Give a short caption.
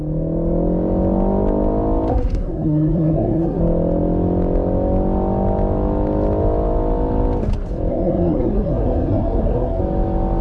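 Ford Focus ST's 2.3-litre turbocharged EcoBoost four-cylinder engine under full throttle, heard inside the cabin.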